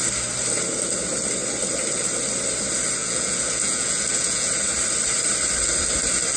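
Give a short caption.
Steady rain falling: an even, unbroken hiss of many drops.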